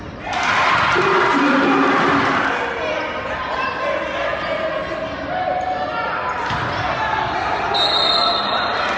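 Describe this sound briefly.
Basketball dribbled on a gym's hardwood floor amid voices echoing through the large hall.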